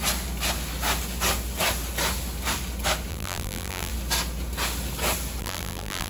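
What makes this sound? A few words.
spray bottle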